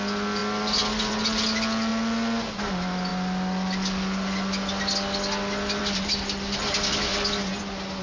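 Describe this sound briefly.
Peugeot 106 F2012 rally car's engine heard loud from inside the cabin, driven hard at steady high revs.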